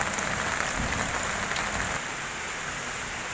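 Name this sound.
rain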